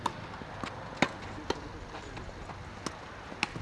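Tennis rally: sharp pops of the ball on racket strings and on the court surface, about six in all at uneven intervals, the loudest about a second in.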